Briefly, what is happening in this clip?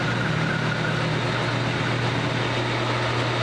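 Metal lathe running steadily, its motor and drive giving a constant hum, while a carbide tool turns a nut down to size.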